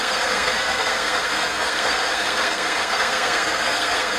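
Steady radio static hiss, as from a spirit box sweeping between stations during a question-and-answer ghost session.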